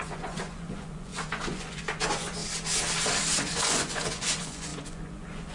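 Scattered rustling and rubbing of things being handled and moved about, with a louder scrape about two-thirds of the way through, over a faint steady hum.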